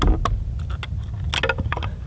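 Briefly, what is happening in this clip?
Knife batoned through a small stick of dry ash with a wooden baton to split kindling.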